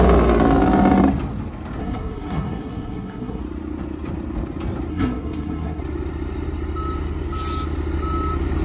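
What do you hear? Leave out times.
Diesel engine of a 2016 Western Star 4900SF dump truck running.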